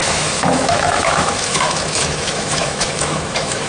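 A metal spoon stirring rice and browned spaghetti strands frying in oil in a pot, with scattered light clicks and scrapes of the spoon against the pot over a faint sizzle.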